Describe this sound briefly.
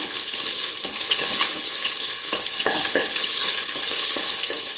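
Sliced shallots sizzling in hot oil in a stainless steel pan as they are stirred and sautéed.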